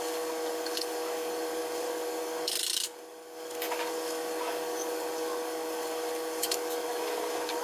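Tool work on a power-tool repair bench: a few light clicks and taps over a steady hum, with one short, loud hiss about two and a half seconds in, after which the level briefly drops.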